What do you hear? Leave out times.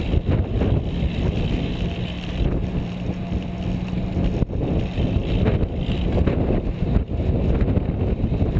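Wind buffeting the microphone of a camera riding on a road bike in a moving pack: a loud, steady low rumble.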